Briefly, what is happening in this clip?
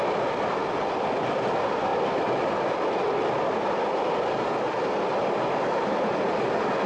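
Freight train wagons, container flats and covered wagons, rolling past at speed: a loud, steady noise of steel wheels running on the rails.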